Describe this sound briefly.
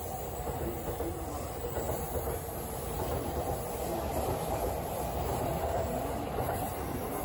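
JR E531-series electric commuter train running along the platform, with a steady rumble of wheels on rail and clacking over the rail joints.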